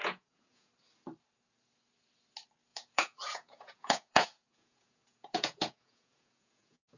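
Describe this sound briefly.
Scattered sharp clicks and taps of a plastic ink pad case and stamping tools being handled and set down on a desk.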